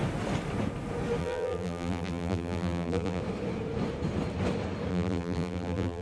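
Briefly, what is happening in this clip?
Vintage electric tram running on its rails: a continuous rumble of the car with rattling clatter from the wheels over the track.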